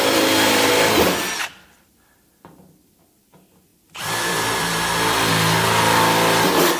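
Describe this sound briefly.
Milwaukee M18 Fuel cordless drill boring through the sheet-metal lid of a tool chest with an oiled twist bit, in three bursts.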